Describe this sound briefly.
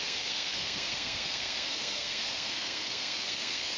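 A large flock of white-cheeked starlings chattering all at once, merging into a dense, steady, high-pitched hiss in which no single call stands out.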